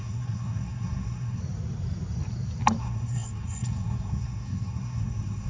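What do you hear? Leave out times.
Insects chirping: a steady high buzz with short repeated chirps in groups of two to four, over a steady low rumble.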